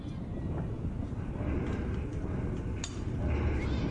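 Wind rumbling on the microphone at an outdoor softball field. Faint shouts from spectators come in from about halfway, and one sharp crack of softball play sounds about three seconds in.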